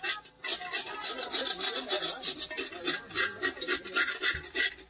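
Metal spoon scraping the crust of toasted rice (concón) off the bottom of a large aluminium cooking pot, in quick repeated rasping strokes.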